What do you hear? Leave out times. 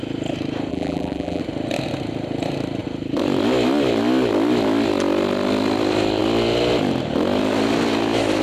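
Honda CRF450 dirt bike's single-cylinder four-stroke engine running.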